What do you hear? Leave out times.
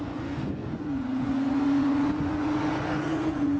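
VW Amarok with a Kufatec Sound-Booster active sound system switched on, playing an artificial V8-style engine note.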